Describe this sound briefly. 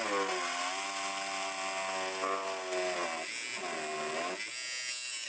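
Homemade drill driven by an upgraded 555 DC motor running at 12 V, boring into a plastic casing.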